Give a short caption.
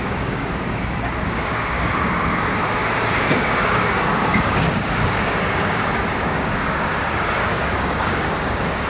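Steady road traffic noise, with cars passing on a street that swell and fade.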